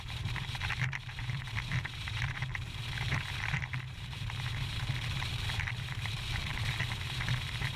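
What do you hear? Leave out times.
Bass boat running fast across choppy water: a steady low outboard motor drone under wind buffeting the microphone, with the hull slapping and banging over the waves.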